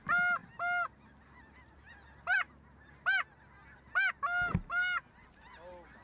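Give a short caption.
Snow geese calling.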